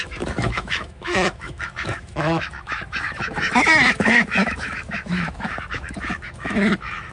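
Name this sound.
duck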